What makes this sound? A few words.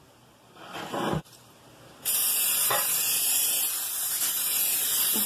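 cooking spray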